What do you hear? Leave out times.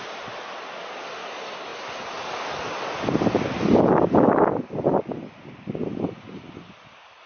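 Sea waves washing on a shingle beach, an even hiss.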